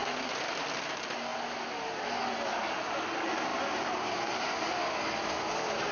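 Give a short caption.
Winged sprint cars racing on a dirt oval, their V8 engines revving up and down as they lap.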